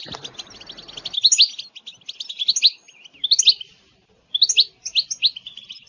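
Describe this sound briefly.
European goldfinch twittering.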